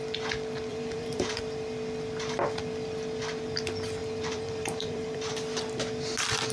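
Eating sounds: a metal fork tapping and scraping in a plastic tub of beet salad, with chewing, as scattered short clicks, the sharpest about two and a half seconds in and a noisier cluster near the end. A faint steady hum lies underneath.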